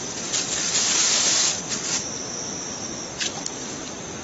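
Steady, high, thin insect drone in tropical forest, with faint rustles and a few short clicks as ripe salak (snake fruit) are handled and picked off the cluster.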